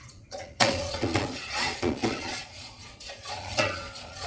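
Steel spoon stirring a thin coconut-milk and cornflour mixture in a stainless steel pot, scraping and clinking irregularly against the pot's bottom and sides, with a sharp clink about half a second in. The stirring is kept up without pause on the flame so the mixture does not catch on the bottom.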